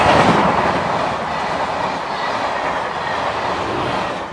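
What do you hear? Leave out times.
WDP4 diesel locomotive (EMD GT46PAC) sounding its twin-tone long-hood horn in two long blasts, growing louder as it approaches.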